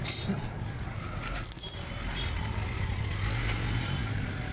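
Steel square tubing knocking and scraping on a concrete floor as the pieces of a welded table frame are set in place, a few short sharp clinks, over a steady low background hum.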